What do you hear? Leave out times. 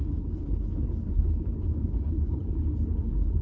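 Car driving at low speed: a steady low rumble of tyres on the road and the engine running, with no change in pace.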